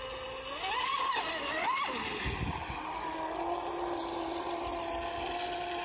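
Electric RC racing catamaran running at speed on 6S LiPo power with a 44 mm TFL propeller: a steady pitched motor whine. The whine surges twice, rising and falling in pitch and loudness, about a second and one and a half seconds in, then settles to an even drone.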